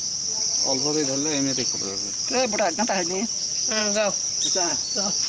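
Steady high-pitched drone of a chorus of insects, unbroken throughout, with people's voices talking on and off over it.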